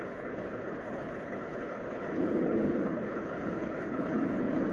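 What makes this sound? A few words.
rumbling drone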